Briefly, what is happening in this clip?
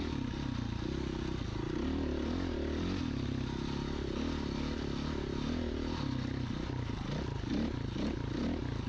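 Husqvarna FE 501's single-cylinder four-stroke engine being ridden, its note rising and falling as the throttle opens and closes, with scattered clatter from the bike.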